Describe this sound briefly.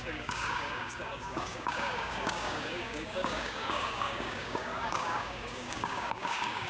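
Pickleball paddles hitting a hollow plastic ball in sharp pops, irregular and frequent, from this and nearby courts, over a steady babble of voices.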